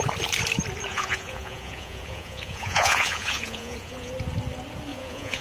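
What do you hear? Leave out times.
Irregular splashing and squelching of muddy water, in short clusters: hands working through a shallow mud channel.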